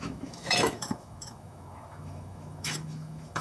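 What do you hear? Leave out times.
Metal clanking and rattling against a steel workbench, in three bursts with a bright metallic ring.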